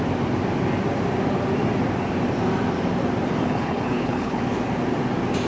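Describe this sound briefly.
Steady mechanical noise with a low hum, running evenly throughout.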